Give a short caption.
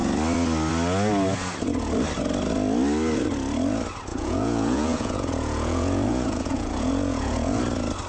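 Enduro dirt bike engine revving up and down over and over as it climbs a steep, rutted trail, the throttle opened and closed in short bursts.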